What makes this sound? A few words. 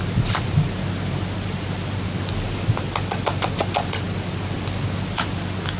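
cockatiel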